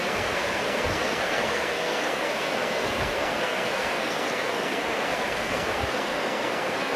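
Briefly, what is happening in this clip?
Fast, shallow river rushing over a stony bed.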